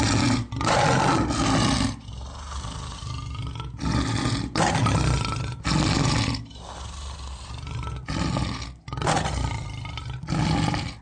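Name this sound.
roar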